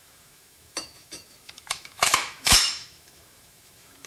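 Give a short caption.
Remington AR-style rifle's trigger being drawn with a trigger-pull gauge: a few small mechanical clicks.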